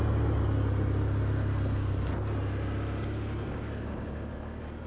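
ATV engine running steadily, its sound fading out gradually.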